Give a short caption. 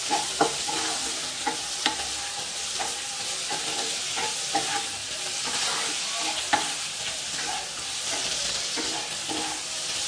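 Ridge gourd, potato and tomato sizzling in hot mustard oil in a non-stick kadai while a wooden spatula stirs and scrapes them, with frequent light knocks of the spatula against the pan.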